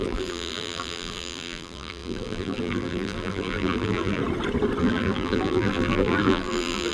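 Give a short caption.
Scuba diver breathing through a regulator underwater.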